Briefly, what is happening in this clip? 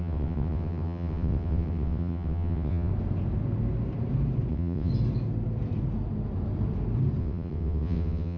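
Scania city bus under way, heard from inside the passenger cabin: steady engine and road rumble, the engine pitch slowly shifting with speed.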